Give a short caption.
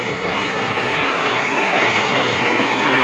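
Small sea waves breaking and washing over the shallows around people's legs.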